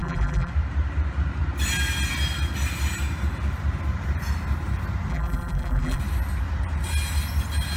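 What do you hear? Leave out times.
Norfolk Southern diesel locomotives, led by a GE C44-9W, rumbling past with a deep, throbbing engine drone that grows louder as they draw near.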